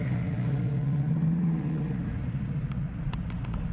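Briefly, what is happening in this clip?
1968 Chevrolet Camaro's numbers-matching 327 V8 running and being revved several times.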